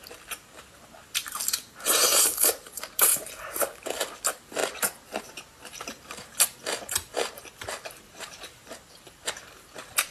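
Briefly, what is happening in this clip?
Close-miked biting and chewing of chicken feet in chili broth, a steady run of sharp, crunchy clicks from skin and cartilage.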